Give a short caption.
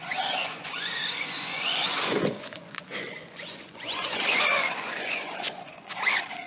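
Brushless electric motor of a Traxxas Slash VXL 4x4 RC truck whining as it is repeatedly throttled up and back off, the pitch rising and falling again and again, with scattered clicks and knocks.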